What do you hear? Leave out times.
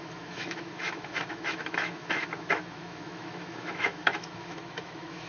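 Small metal clicks and scrapes as a faucet aerator is unscrewed and a threaded garden-hose adapter is fitted onto the sink spout and tightened with multitool pliers.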